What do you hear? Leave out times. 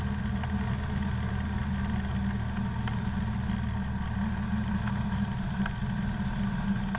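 Engine and propeller of a Comco Ikarus C42B ultralight droning steadily inside the cockpit at reduced power on final approach, the low hum shifting slightly a few times.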